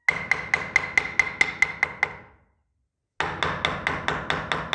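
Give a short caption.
Steel wood-carving chisel driven into hardwood with quick hammer taps, each tap ringing like metal.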